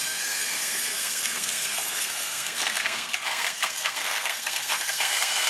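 Battery-powered TrackMaster toy trains running on plastic track: the motors make a steady whirr and the wheels rattle and click over the track joints, with the clicking getting busier about halfway through.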